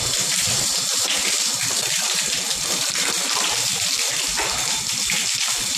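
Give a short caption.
Water pouring steadily from a stone spout into a stone bathtub as it fills.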